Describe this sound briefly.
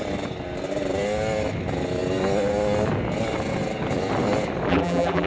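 Dirt bike engine riding hard, its pitch rising and falling again and again with throttle and gear changes, over knocks and rattles from the bike.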